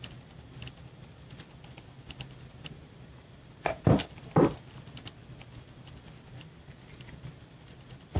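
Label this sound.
plastic wrapper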